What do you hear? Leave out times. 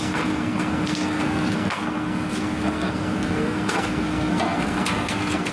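Peterbilt 520 McNeilus rear-loader garbage truck running with a steady hum while wooden pallets in its hopper crack and splinter as they are crushed.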